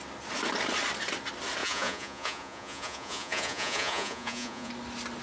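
Small paperboard vacuum-tube boxes rustling and clicking as hands sort through a carton full of them, with a handful of sharp taps and scrapes spread out irregularly.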